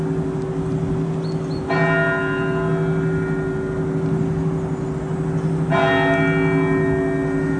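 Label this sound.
church bell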